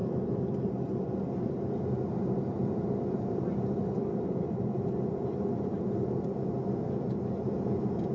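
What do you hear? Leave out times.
Steady cabin noise inside an airliner in flight: a continuous drone of engines and rushing air, with a low steady hum running through it.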